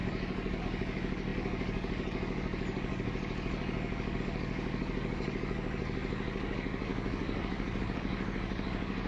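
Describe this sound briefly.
Homemade bench circular saw, belt-driven by a stationary engine: the engine runs steadily with the blade spinning free.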